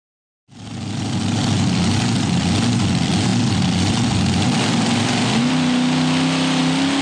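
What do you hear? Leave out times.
Supercharged engine of a super modified four-wheel-drive pulling truck running hard while it pulls a sled.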